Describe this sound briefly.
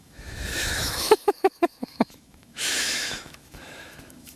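A man breathing hard into the microphone.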